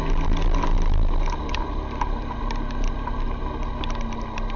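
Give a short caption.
Small motorbike engine running while riding along a wet road, under a heavy low rumble of wind on the microphone.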